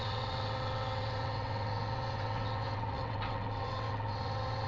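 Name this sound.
truck crane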